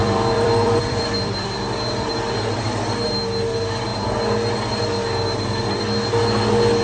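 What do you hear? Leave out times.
Bissell PowerForce Helix upright vacuum cleaner running steadily while it is pushed back and forth over a rug, its motor holding a steady whine under the rush of air.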